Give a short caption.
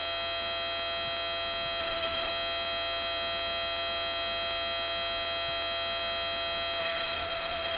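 Steady electrical hum and whine made of several fixed tones, unchanging throughout, with no crash or impact sounds.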